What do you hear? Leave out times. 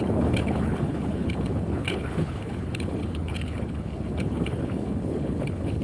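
Steady low running noise of a small aluminium boat under way at trolling speed, its small outboard motor running with wind buffeting the microphone.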